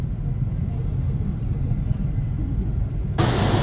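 Low, steady road rumble of a car heard from inside its cabin, cutting off abruptly about three seconds in to a louder, hissing outdoor street noise of passing traffic.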